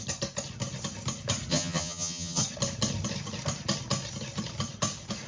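Wire whisk beating thick mayonnaise in a stainless steel bowl, its wires clicking and scraping against the metal in quick, irregular strokes several times a second.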